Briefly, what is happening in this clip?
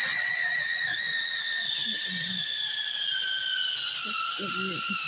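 Small electric food processor (mini chopper) blending chickpeas, tahini, olive oil, lemon and garlic into hummus. Its motor whines, the pitch sinking slowly as it runs.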